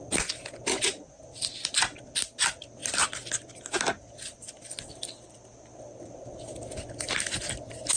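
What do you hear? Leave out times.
Slime being squeezed and worked by hand, giving clusters of sharp clicking pops with quieter stretches between.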